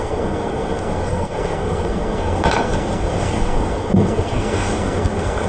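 A wooden spatula stirring a thick milk-and-potato mixture in a stainless steel pot, over a steady low background rumble, with a sharp click about two and a half seconds in and a duller knock a little later.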